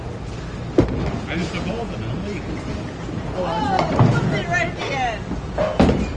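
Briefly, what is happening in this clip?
Bowling alley noise.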